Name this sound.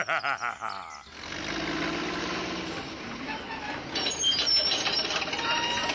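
toy excavator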